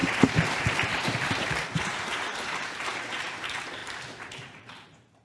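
Audience applauding, the clapping fading away near the end.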